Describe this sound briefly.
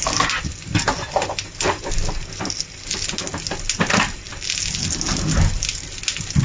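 Mustard seeds and dried red chillies frying in hot groundnut oil in a small pan: quick, irregular pops and crackles over a steady sizzle as the mustard seeds splutter. That spluttering is the sign that the tempering is done.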